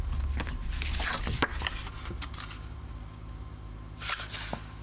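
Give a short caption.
Cardstock being handled on a craft mat: a few light clicks and taps.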